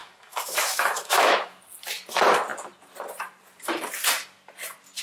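Plastic packing strap snipped, then cardboard protective sheets scraping and rustling as they are pulled off the core of a new replacement radiator, in a series of short rasps.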